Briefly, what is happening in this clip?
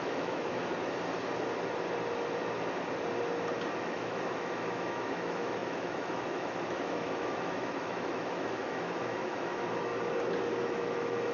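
Kent KGS-620 AHD surface grinder running: a steady mechanical hum with a few held tones over it.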